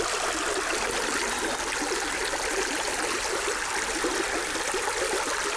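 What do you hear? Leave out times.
Shallow stream running over a riffle: a steady rush and trickle of water.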